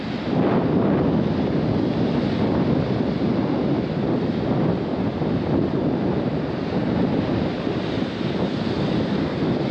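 Ocean surf breaking and washing up a sandy beach, with wind buffeting the microphone; it grows louder about half a second in and then stays steady.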